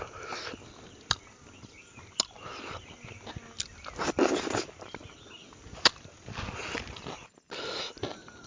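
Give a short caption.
Close-up eating sounds: fingers tearing apart a cooked katla fish head and mixing it with rice, with many small wet clicks and cracks.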